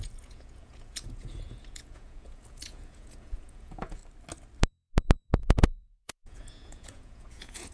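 King crab legs being handled and cracked close to the microphone: light shell crackles and crunching, then a cluster of about six very loud, sharp snaps about four and a half seconds in that overload the recording. Near the end, scissors start snipping into the crab shell.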